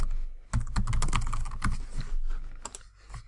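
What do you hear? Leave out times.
Typing on a computer keyboard.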